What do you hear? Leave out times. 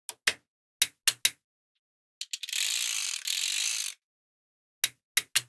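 Small magnet balls clicking sharply as strips of them snap onto the model, in irregular single clicks and quick pairs.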